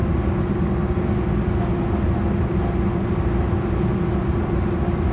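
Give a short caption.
Scania K280UB bus's nine-litre five-cylinder diesel engine running steadily at cruising speed, heard inside the passenger cabin along with steady road noise. The engine note holds one constant pitch, with no revving or gear changes.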